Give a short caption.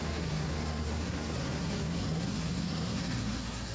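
Heavy diesel trucks climbing a steep hill one after another, engines running under load, with horn toots among them.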